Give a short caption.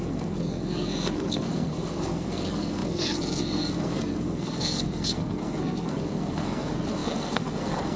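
Yamaha jet ski engine running under way, with water rushing past and wind buffeting the microphone.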